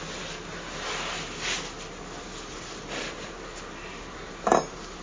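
Cloth wiping a plastic cutting board: a couple of soft swishes, then one short sharp knock near the end.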